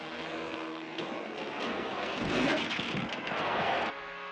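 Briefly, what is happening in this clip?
A big arena crowd roaring, over the rolling of roller skates on the track and sharp knocks of players colliding.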